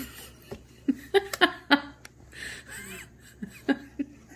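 Baby giggling in short, quick bursts: a run of about four about a second in, then about three more near the end.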